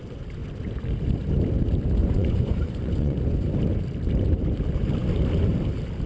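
Wind rumbling on the microphone over water washing around a fishing boat's stern, growing louder about a second in.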